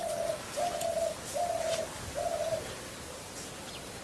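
A dove cooing: four short, even coos at a steady pitch, about one every 0.8 seconds, stopping about three seconds in.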